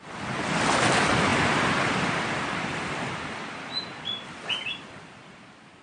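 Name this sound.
ocean waves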